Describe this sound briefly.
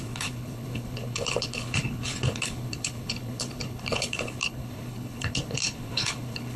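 Hands working on a small plastic siren horn: scattered clicks, scrapes and taps as a screwdriver takes out the screws of its back cover and the housing is handled and pressed together.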